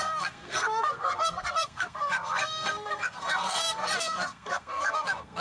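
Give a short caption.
A flock of Canada geese honking, many calls overlapping one another without a break.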